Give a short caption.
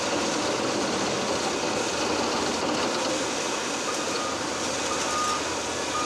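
Liebherr R 980 demolition excavator at work: a continuous din of the machine and breaking, falling building material, with a couple of sharp knocks.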